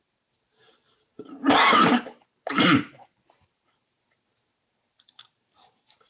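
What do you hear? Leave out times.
A man with a cold coughing.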